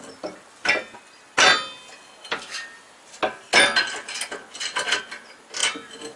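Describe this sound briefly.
Irregular metallic clinks and taps of hand tools and hardware against a metal front lower crossbar being fitted under a car, with quick bursts of clicks at times.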